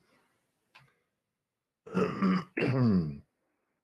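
A man clearing his throat: two loud rasping pushes about two seconds in, the second ending in a voiced tone that slides down in pitch.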